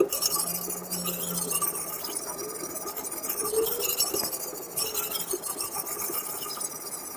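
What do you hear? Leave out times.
Sharpening stone of a guided knife-sharpening system rubbing along the edge of an M390-steel chef knife in a continuous rasp.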